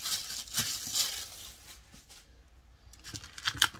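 Packaging rustling and crinkling as tissue paper and a gift bag are handled, busiest in the first second and a half, quieter in the middle, then a few sharp crinkles near the end.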